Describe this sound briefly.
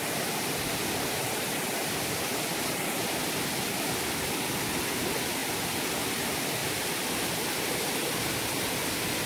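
Waterfall with several streams of water pouring down a rock face into a plunge pool: a steady, even rush of falling and splashing water with no change in level.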